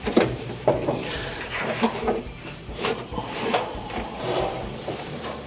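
Irregular light knocks, clicks and scrapes of hands working the dryer's drive belt and spring-loaded idler pulley under the drum.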